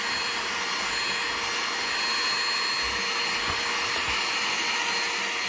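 Battery-powered Clean My Bricks mini vacuum running steadily as its brush nozzle is worked over LEGO plates and studs: an even suction hiss with a thin, steady whine.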